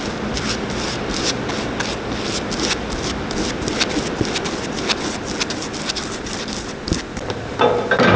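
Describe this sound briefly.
A bristle brush scraping as glue is spread over a leather sole and the cork-filled bottom of a boot, in a run of fine quick strokes.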